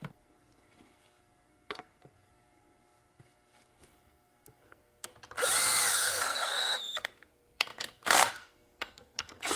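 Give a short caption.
Light metallic clicks and taps as bolts are set into the top cover of a Ford Toploader four-speed transmission.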